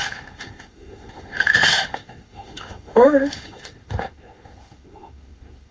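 A wallet being pushed into a purse pouch: scattered rustling and handling sounds, with a louder rustle about two seconds in. A short vocal sound follows about three seconds in, then a single click.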